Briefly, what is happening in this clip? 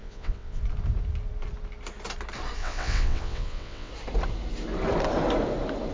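Daihatsu Gran Max minibus's sliding side door being unlatched and run open along its track.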